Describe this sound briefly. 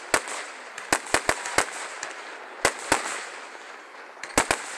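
Aerial fireworks bursting overhead.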